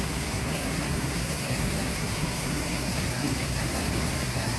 Soundscapes > Nature
Waterfall Cheddar Gorge
The sound of a waterfall running in Cheddar Gorge, Somerset, UK h20 water
cheddar, gorge, hydrogen, water, waterfall